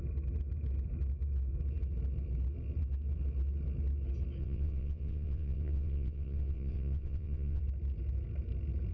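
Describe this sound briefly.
Steady loud low rumble of wind buffeting a handlebar-mounted camera's microphone on a moving road bicycle, mixed with road and tyre noise.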